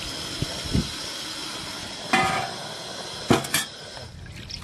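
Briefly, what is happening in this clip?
Hand mixing chopped onions, garlic and spices in an aluminium handi: wet squishing and stirring over a steady hiss, with many sharp clicks and knocks against the pot's metal sides.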